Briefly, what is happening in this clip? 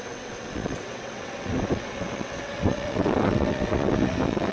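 Ride noise of an electric tourist road train: a motor whine rising slowly in pitch as it gathers speed.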